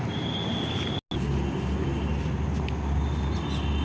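Outdoor background noise with a low hum, a thin high steady tone heard twice, and a brief dropout to silence a little over a second in.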